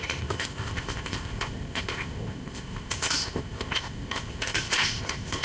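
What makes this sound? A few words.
impact wrench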